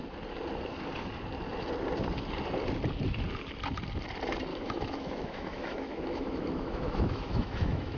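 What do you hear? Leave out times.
Wind rushing over the microphone, with the rumble of a mountain bike ridden down a rough trail and irregular knocks and clatter from the bike.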